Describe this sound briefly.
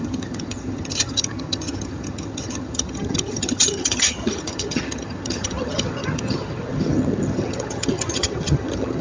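Metal tubes and brackets of a portable camp grill being fitted together by hand: sharp metallic clinks and clicks in scattered clusters.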